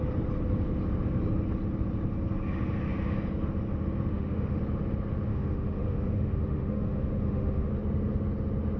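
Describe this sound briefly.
A passenger train running at speed, heard from inside the carriage: a steady rumble of wheels on track with a constant low hum.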